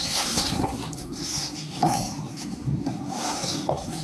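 Paper pages of a softcover textbook being turned, rustling and sliding against each other, with two sharp snaps of paper, about two seconds in and near the end.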